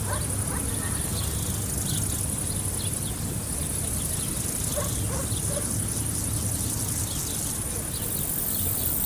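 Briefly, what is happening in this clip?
Crickets or grasshoppers stridulating in a field.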